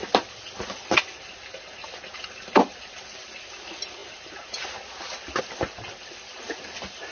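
Scattered light clicks and knocks, with one sharp knock about two and a half seconds in as the loudest sound, over a quiet background.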